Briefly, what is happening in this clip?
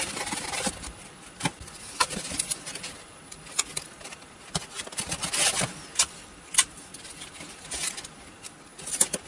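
Hands rubbing and pressing clear adhesive tape onto a foam model-plane wing and handling the aileron: irregular scratching and crinkling with scattered small clicks.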